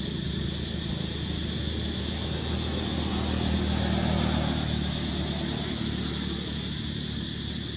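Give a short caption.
Steady high-pitched drone of insects.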